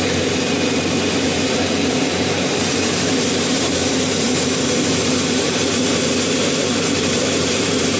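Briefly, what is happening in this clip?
Flying galvo CO2 laser cutting machine at work on fabric: a steady rushing air noise from its exhaust fans and air-assist blowing, with no breaks or changes in level.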